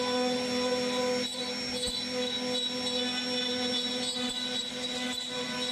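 CNC router spindle running with a steady whine as its bit carves a relief pattern into a wooden board.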